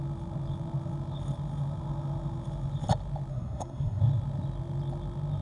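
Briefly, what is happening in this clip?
Blue tit moving about inside a wooden nest box, scratching and rustling the moss-and-grass nest lining in scattered bursts of scraping and clicks, over a steady low hum.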